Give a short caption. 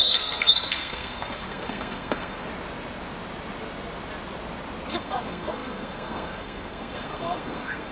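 Footballers' scattered shouts and calls during play.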